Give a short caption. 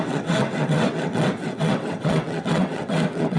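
Newly made Japanese kataba rip saw cutting a board held in a vise, with rapid, even back-and-forth strokes.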